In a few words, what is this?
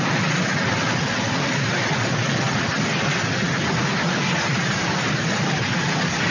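noise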